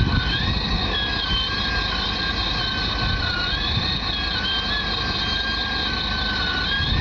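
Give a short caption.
Machinery on a work boat running steadily, with a high whine that wavers slightly up and down in pitch.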